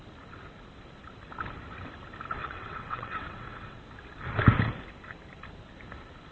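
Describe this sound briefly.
Water sloshing and splashing close to the microphone.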